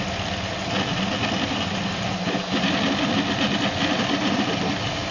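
Folgertech Kossel delta 3D printer printing at high speed, about 350% of its set speeds: its stepper motors and moving effector make a steady mechanical hum.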